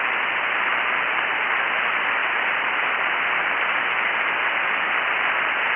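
Steady static hiss from a ham radio transceiver receiving 40-metre SSB with no signal on the frequency: the open-channel band noise heard between transmissions. A dull hiss with no high treble.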